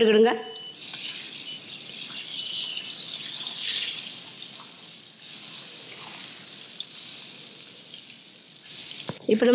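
Hot oil sizzling in a large aluminium cooking pot as browned onions and green chillies fry in it. The sizzle starts suddenly about a second in, is loudest for the next few seconds, then dies down gradually.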